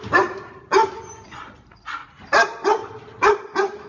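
A dog barking, about eight sharp barks with uneven gaps, several coming in quick pairs.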